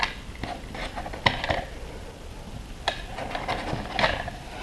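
Light clicks and scrapes of a plastic Play-Doh Diggin' Rigs cutter toy being handled and pressed over a sheet of play dough, a few short ones scattered through.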